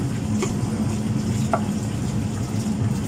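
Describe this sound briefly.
Chicken and potato curry simmering in a frying pan.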